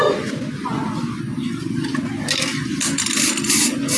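Aerosol spray can of clear coat hissing in several short bursts in the second half, sprayed onto a mountain bike crank arm.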